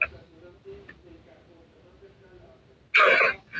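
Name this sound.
voice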